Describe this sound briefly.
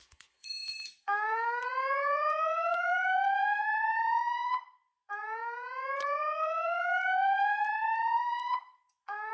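Simplex fire alarm speaker strobe sounding the slow whoop evacuation tone.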